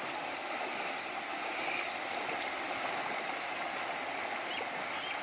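Steady rushing of fast-flowing, muddy floodwater in an overflowing river, an even constant noise.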